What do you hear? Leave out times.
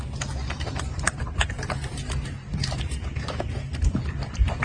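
Golden snub-nosed monkey eating fruit close to the microphone: many small irregular crunching and smacking clicks over a steady low rumble.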